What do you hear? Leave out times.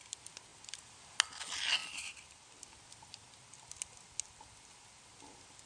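A wooden spoon knocks against a cast-iron pot and stirs thick strawberry sauce.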